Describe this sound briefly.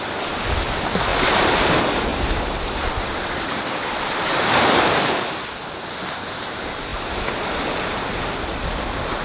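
Ocean surf breaking and washing up a sand beach.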